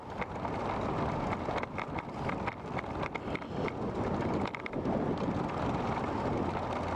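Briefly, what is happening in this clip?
Bicycle rolling along a paved bike path: steady tyre and wind rumble with frequent small rattling knocks from bumps in the path.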